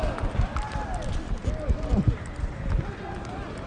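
Field and stadium ambience at a rugby league match: scattered distant voices calling and shouting, several short rising-and-falling calls in the first couple of seconds, over a steady outdoor background.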